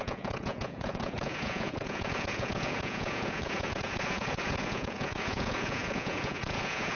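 Large ground fireworks fountain firing at close range: a rapid string of sharp cracks for about the first second and a half, then a loud, steady rushing hiss with crackle as it throws a column of sparks.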